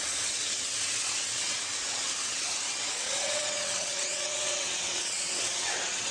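Foam spray gun shooting polyurethane foam into a fibreglass boat hull's compartments: a loud, steady hiss whose upper part slowly wavers, with a faint brief whine about halfway through.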